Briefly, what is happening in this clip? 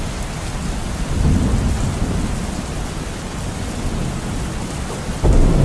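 Steady rain with low rolls of thunder that swell up several times.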